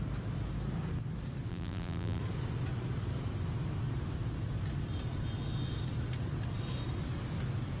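Loud, steady rumble of motorbike and car traffic on the street, with hot oil in a wok sizzling as strands of fish-cake paste are pressed into it and fry.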